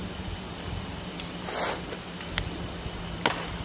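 Steady high-pitched insect chorus, over a low steady hum, with one sharp click or knock about three and a half seconds in.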